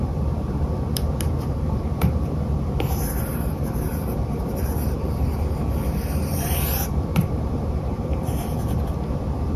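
Apple Pencil tip tapping and sliding on an iPad's glass screen, faint. A few light taps come first, then a scratchy stroke of about four seconds, a sharp tap, and a shorter stroke near the end.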